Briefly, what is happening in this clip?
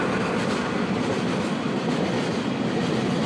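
A pair of DD51 diesel-hydraulic locomotives runs past with their engines working, growing louder as they approach.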